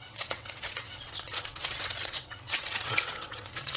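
Clear plastic kit parts in their plastic bags being handled: irregular crinkling and light clicks of plastic, with a few short high falling chirps among them.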